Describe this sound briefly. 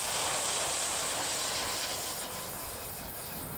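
Freight wagons rolling past close by on a curve of the electrified Gotthard line, with steady wheel-on-rail rumble, clatter over the rail joints and some wheel squeal.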